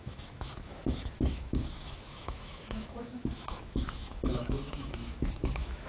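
Marker pen drawing and writing on a whiteboard: faint, irregular taps and short strokes of the tip on the board.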